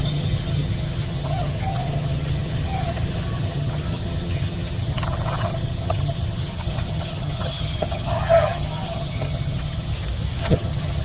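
Steady high-pitched insect drone over a low rumble, with a few short squeaky calls, the loudest about eight seconds in.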